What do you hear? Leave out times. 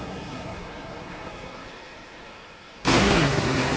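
Heavy surf: waves rolling in and breaking on a beach, the roar swelling and receding, with the sound jumping abruptly in level a few times.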